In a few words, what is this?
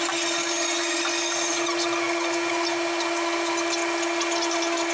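electric motor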